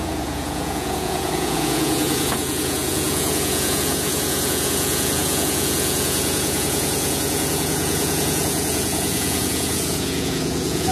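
A vehicle engine idling steadily, its hum getting a little louder and fuller about a second in and then holding.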